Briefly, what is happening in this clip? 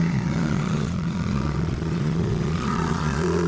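Four-stroke dirt bike engine running as it is ridden over a rough trail.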